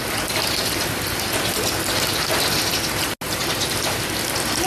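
Light rain falling, a steady even hiss, broken by a momentary dropout about three and a half seconds in.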